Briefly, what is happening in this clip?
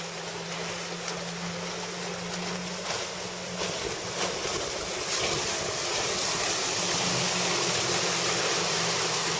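A pontoon boat's 115 hp four-stroke outboard running at speed through choppy water.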